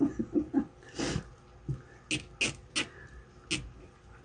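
Hands working a burlap petal into the ties on a wreath board: soft rustles in the first second or so, then a few sharp, separate clicks and ticks from handling.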